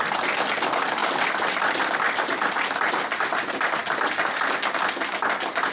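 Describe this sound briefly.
Audience applause.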